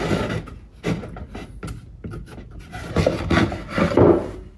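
A flexible plastic spreader scraping body filler into the neck joint of a carved wooden decoy, in several short strokes, with a sharper knock about four seconds in that is the loudest sound.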